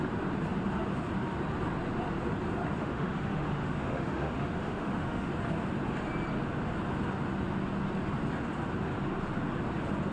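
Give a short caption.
Railway platform ambience: a steady hum and rumble from a standing passenger train.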